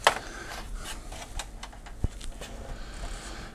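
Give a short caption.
Handling noise from a plastic LED ring light being turned over in the hands.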